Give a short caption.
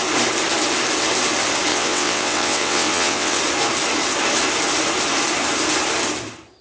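Electric countertop blender running steadily, puréeing grapes in water into juice.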